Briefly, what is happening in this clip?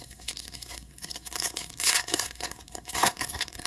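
Crinkling and crackling of a trading-card pack wrapper and cards being handled.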